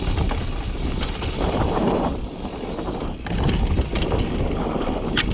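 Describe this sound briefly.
Downhill mountain bike rolling fast over a loose dirt trail: wind buffeting the camera microphone over the noise of the tyres on the dirt, with scattered clicks and rattles from the bike over bumps.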